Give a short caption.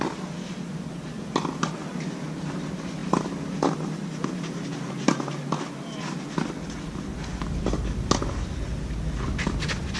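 Tennis rally on a clay court: sharp pops of a ball struck by racquets and bouncing, at irregular intervals.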